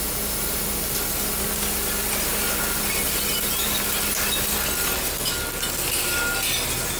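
Garbage truck engine running while its ejector pushes a load of recyclables out of the open tailgate, with clinks of cans and bottles tumbling onto the pile through the middle stretch.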